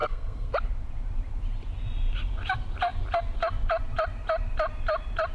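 Turkey yelping: a regular series of about a dozen yelps, about three a second, starting about two seconds in. Two short rising call notes come near the start, and a steady low rumble runs underneath.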